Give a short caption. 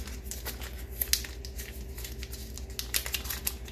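Hands handling paper and plastic packaging.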